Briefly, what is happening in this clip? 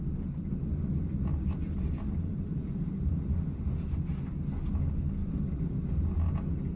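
Passenger train running on the track, heard from inside the carriage: a steady low rumble with scattered sharp clicks and knocks.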